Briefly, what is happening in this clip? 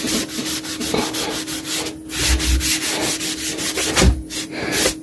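A small pad rubbed by hand, back and forth over a stained wooden board: dry, scratchy rubbing in quick strokes.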